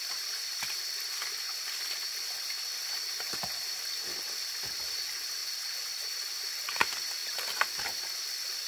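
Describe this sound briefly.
A forest stream flowing steadily over gravel, with a constant high-pitched whine above it. Several sharp snaps as bamboo shoot husks are peeled.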